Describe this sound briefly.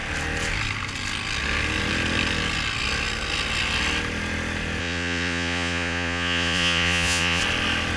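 ATV (quad bike) engine running under way, its note rising and falling as the throttle is opened and eased off, with several brief lifts off the throttle.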